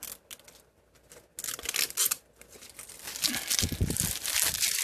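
Thin clear protective plastic film being peeled off a laptop, crinkling and tearing. It comes in two spells: a short one about one and a half seconds in, and a longer one from about three and a half seconds on.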